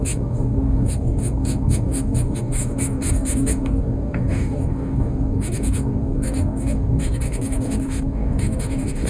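Black Sharpie marker drawing on brown paper: quick, short scratchy strokes in bursts, with a brief pause about halfway through. A steady faint low hum runs underneath.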